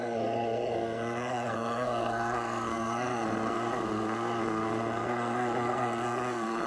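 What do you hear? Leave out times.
A Losi 8ight-T 1/8-scale RC truggy's .28 nitro engine idling steadily at close range, its pitch wavering slightly.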